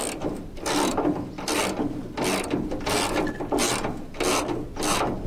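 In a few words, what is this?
ratchet wrench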